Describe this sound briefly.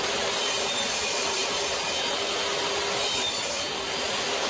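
Jobsite table saw running steadily, a constant whine over the blade noise, as it cuts notches into wooden legs.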